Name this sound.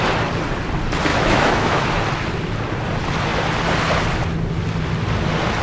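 waves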